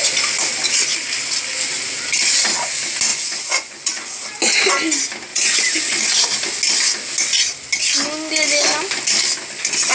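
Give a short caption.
Onion and garlic masala sizzling in oil in a wok, with chilli and turmeric water cooking off.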